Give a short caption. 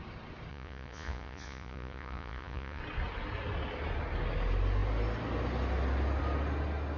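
A motor vehicle running.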